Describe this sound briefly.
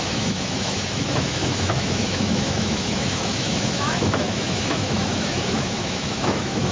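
Brienz Rothorn Railway rack steam locomotive setting off and pushing its coaches uphill.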